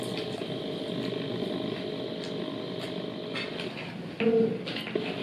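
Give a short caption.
Close-up eating and handling sounds: a plastic dip cup's lid peeled back, fingers licked and fried chicken wings handled, heard as scattered small clicks and smacks over a steady background hum.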